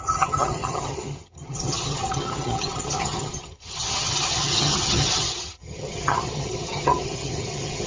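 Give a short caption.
Kitchen cooking noise in a string of short clips, each a steady hiss broken off by a sudden cut, with a few light clicks.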